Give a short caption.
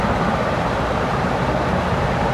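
Steady, even rushing background noise.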